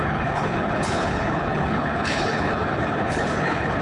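Steady rumbling gym background noise, with a few brief rustles or soft knocks.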